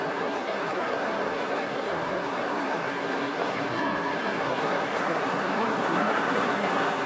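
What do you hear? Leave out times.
Fuel tank truck running steadily while it pumps gasoline through its delivery hose into a gas station's underground tank: a continuous mechanical drone with faint steady tones.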